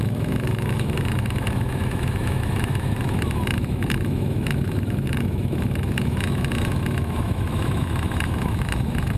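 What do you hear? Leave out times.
Motorcycle engine running steadily at low road speed, with the rumble of other motorcycles riding close ahead.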